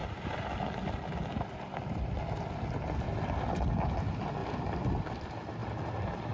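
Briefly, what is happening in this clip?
A Ford F150 pickup's 4.6-litre V8 running, with wind buffeting the microphone.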